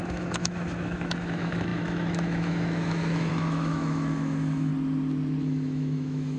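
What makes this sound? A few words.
outboard motor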